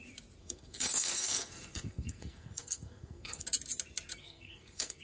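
Long hex key clicking and scraping in a socket-head screw as the screw is turned by hand, tightening a T-slot nut against an aluminium extrusion. There is a loud metallic scraping rattle about a second in, light clicks after it, and a sharp click near the end.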